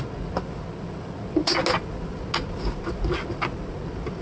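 Wooden jigsaw puzzle pieces clicking and tapping against each other and the table as they are picked up and fitted. A handful of light, sharp clicks, with a quick cluster of louder ones about one and a half seconds in.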